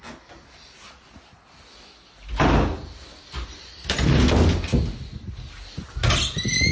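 Panelled double cupboard doors being opened: a loud knock about two and a half seconds in, a cluster of knocks and rattles around five seconds, and more knocks near the end with a short squeak.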